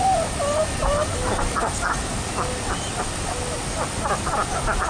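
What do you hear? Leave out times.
Ducks and chickens calling faintly: scattered short quacks and clucks.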